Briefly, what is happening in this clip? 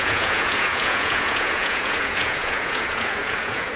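Audience applauding, slowly dying down.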